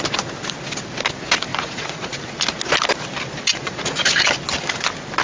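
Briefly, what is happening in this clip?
Thin plastic zip bags crinkling, with carbon-fibre frame plates and small metal parts clicking against each other and the cutting mat as they are unpacked: a scatter of sharp clicks.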